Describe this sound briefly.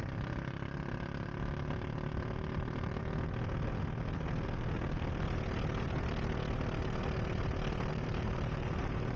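Go-kart engine running at speed, heard from the driver's seat. It is loud and continuous, its pitch rising and falling gently as the throttle changes.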